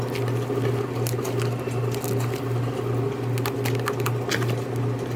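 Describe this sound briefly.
Fluffy slime made with shaving cream, kneaded and stretched by hand, squishing with many small, irregular sticky clicks and pops, over a steady low hum.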